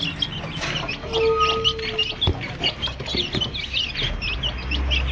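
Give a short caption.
Flock of two-week-old chicks cheeping continually in many short high peeps, with hens clucking lower among them. A few sharp knocks sound over it.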